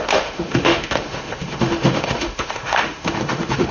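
A plastic creaser tool pressed and rubbed along the fold of a PVC mesh zipper file bag, making irregular soft scrapes and crinkles, a few of them sharper.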